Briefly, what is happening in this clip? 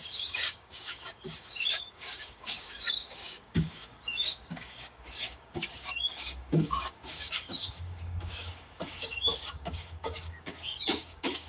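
Paintbrush scrubbing paint onto the bare metal floor of a Toyota Hilux cab.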